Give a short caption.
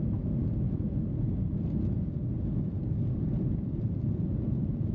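Cabin noise in a Boeing 737-800 rolling along the runway: a steady low rumble from its CFM56-7B turbofan engines and wheels.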